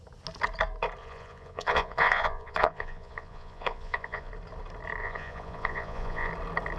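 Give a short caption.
Bicycle pulling away from a stop on an asphalt path.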